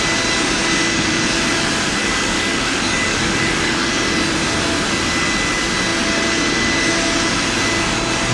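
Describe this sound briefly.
HVLP paint sprayer spraying primer onto cabinet doors: a steady hiss of air and paint from the gravity-feed spray gun over a constant whine.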